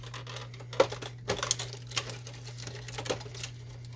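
Small plastic clicks and rustling as flat ribbon cables are unlatched and pulled from their connectors on an inkjet printer's formatter board by gloved hands. A few sharper clicks stand out over a steady low hum.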